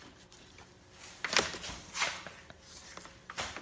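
A few light clicks and knocks of hand-handled metal parts and tools in an open engine bay, spread across the few seconds, over a faint steady low hum.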